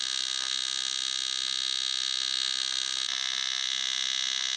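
AC TIG welding arc on 3 mm aluminium tread plate: a steady, high-pitched electric buzz that strikes up abruptly just after the start and holds evenly.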